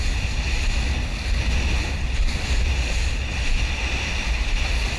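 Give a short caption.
Wind rumbling on the microphone over the steady rush and spray of a kiteboard planing across choppy water, with small uneven surges as it hits the chop.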